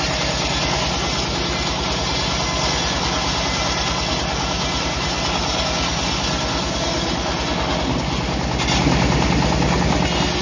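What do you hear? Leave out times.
Homemade band sawmill running steadily as its blade rips lengthwise through a teak slab.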